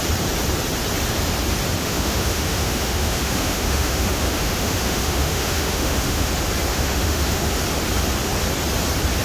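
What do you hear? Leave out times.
Rhine Falls: a steady rushing of heavy falling and churning river water.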